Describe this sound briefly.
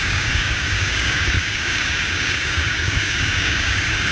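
Powerboats running at speed: a steady rush of wind and water over engine drone.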